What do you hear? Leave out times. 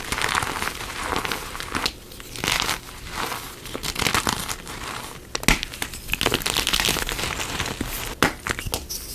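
Blocks of white gym chalk being crumbled and crushed by hand: dry, powdery crunching and crackling, with sharp snaps here and there as chunks break apart.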